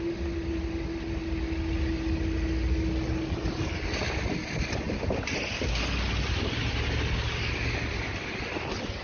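Level crossing barriers rising: a steady hum from the barrier mechanism that stops about four seconds in, once the booms are up. Wind buffets the microphone throughout.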